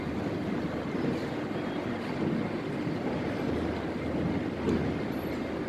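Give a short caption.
Double-helical gears of an open rolling-mill gearbox running steadily, a dense mechanical hum of meshing teeth with a faint high whine.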